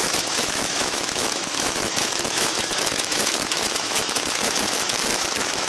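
A large group playing djembes by hand all at once, a dense, unbroken mass of overlapping drum strokes.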